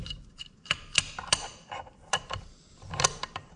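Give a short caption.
Scattered metallic clinks, taps and scrapes of hand tools and aluminium engine parts being handled during bench assembly of a Predator 212 small engine. The sounds are intermittent, with a few short ringing metal notes among them.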